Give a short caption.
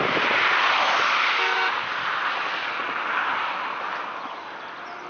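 A road vehicle passing by on the asphalt road.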